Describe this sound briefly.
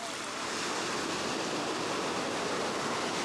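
Ocean surf.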